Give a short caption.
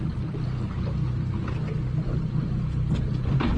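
Boat engine running steadily.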